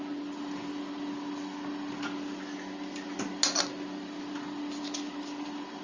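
An aluminium pressure cooker being closed: a few light metal clicks of the lid, then a louder clink about three seconds in as the whistle weight is set on the vent. A steady low hum runs underneath.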